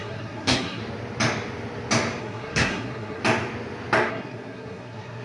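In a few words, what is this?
hammer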